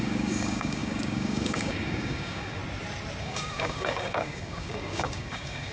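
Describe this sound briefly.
Empty plastic water bottle crinkling and cracking as a monkey grips and twists it.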